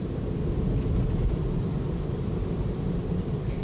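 Steady low road and tyre noise inside the cabin of a Tesla Model 3, an electric car, cruising at about 30 mph.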